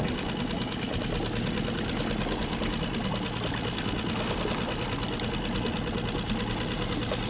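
Outboard motor running steadily at trolling speed, with a fast, even rhythm.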